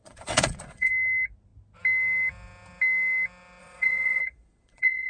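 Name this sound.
car chime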